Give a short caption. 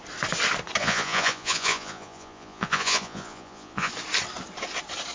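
Hands rubbing and pulling at a freshly cut fabric-covered plastic engine-bay cover on cardboard: irregular scraping and rustling with small clicks.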